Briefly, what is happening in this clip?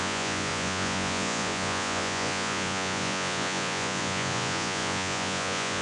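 River water flowing steadily: a continuous, even rush of water.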